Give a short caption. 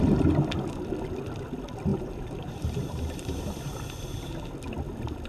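A scuba diver's regulator breathing underwater.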